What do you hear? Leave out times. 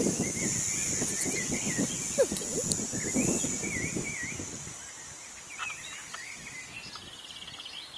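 Small birds chirping and calling on and off in woodland.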